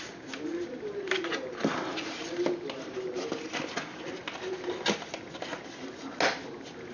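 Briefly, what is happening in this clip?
Paper and cardstock being handled: rustling and small crinkling clicks as fingertips pick at the edge of double-sided score tape to peel off its liner.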